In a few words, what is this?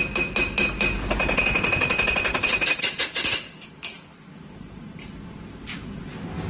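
hammer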